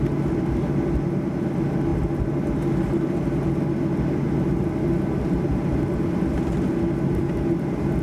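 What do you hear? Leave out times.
Boeing 737-800 cabin hum with the engines at idle during taxi after landing: a steady rumble with a low tone and a somewhat higher tone.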